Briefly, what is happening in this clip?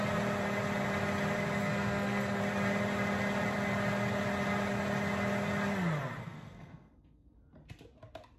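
Vitamix blender motor blending a protein shake.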